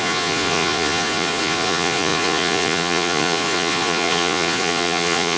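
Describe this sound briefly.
Heavy cloudburst rain pouring down in a steady hiss.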